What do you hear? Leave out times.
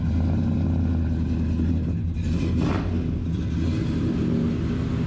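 Modified 327 small-block V8 with coated headers running and pulling the car away.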